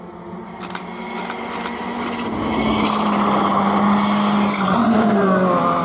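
Škoda Fabia R5 rally car's turbocharged four-cylinder engine approaching at speed and getting louder, with a few sharp pops about one to two seconds in. Around the middle its pitch falls as the car slows for the bend and passes close by.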